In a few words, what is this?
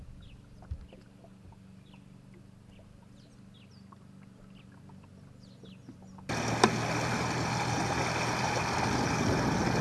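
outboard motor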